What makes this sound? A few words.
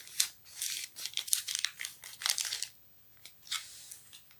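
sachet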